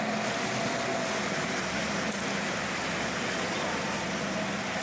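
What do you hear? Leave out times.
Small waves washing in over a flat sandy beach in a steady rushing hiss, with a faint steady hum underneath.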